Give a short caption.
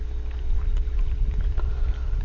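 Wind rumbling on the microphone, with faint clicks and rustles of hands unhooking a small bream.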